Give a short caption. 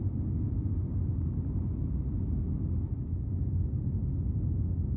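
Airbus A321neo cabin noise heard from inside the cabin: a steady, unchanging low rumble of the jet engines and airflow as the airliner climbs away after takeoff.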